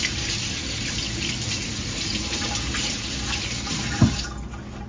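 Kitchen faucet running into a stainless steel sink while hands are rinsed under the stream. A single sharp knock about four seconds in, and the water stops just after.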